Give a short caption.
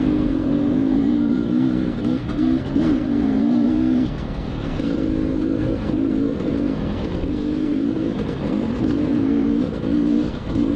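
Gas Gas EC 250 two-stroke enduro motorcycle engine running under the rider, its pitch rising and falling in short throttle bursts over rough rocky ground.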